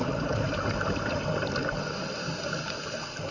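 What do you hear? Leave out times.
Scuba diver's regulator breathing and exhaled bubbles, heard underwater.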